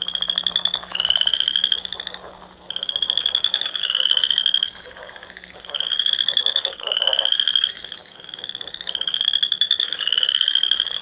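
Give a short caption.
Frogs calling over and over.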